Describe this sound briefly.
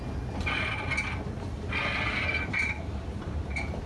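Escalator running: a steady low mechanical rumble.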